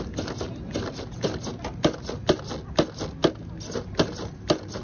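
A radio-controlled lowrider car hopping on concrete, sharp knocks of the car landing coming about twice a second.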